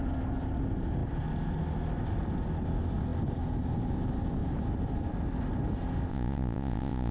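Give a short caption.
Road noise of a vehicle travelling along a multi-lane highway: a steady low rumble with an engine hum that drifts up and down in pitch.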